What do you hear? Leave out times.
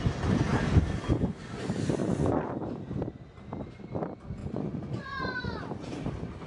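A slow freight train with three GBRf Class 66 diesel locomotives passes by, only one of them under power.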